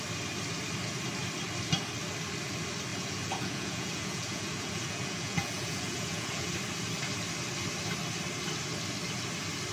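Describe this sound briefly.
A covered wok cooking on a gas stove burner: a steady hiss, broken by four short sharp pops.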